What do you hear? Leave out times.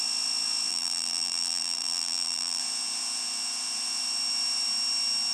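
Pressure washer running steadily, a constant engine or motor note with a steady high whine from the pump.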